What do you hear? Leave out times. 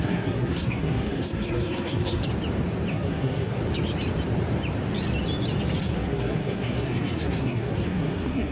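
Waterfall rushing steadily.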